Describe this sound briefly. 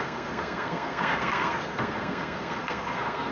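Thin split-bamboo basket stakes being handled, brushing and clicking against each other in short rustling bursts.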